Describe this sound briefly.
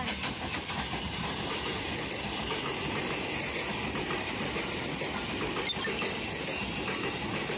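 JR 205 series electric commuter train passing close by at speed: a steady loud rumble, with the wheels clattering over the rails.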